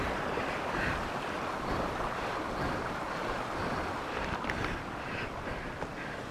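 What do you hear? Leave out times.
A steady rushing noise, with a few faint knocks and clicks over it.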